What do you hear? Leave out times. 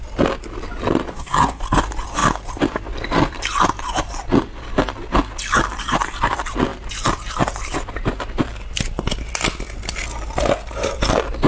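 Thin sheet of balloon ice being bitten and chewed: continuous crunching and crackling, with many sharp cracks close together.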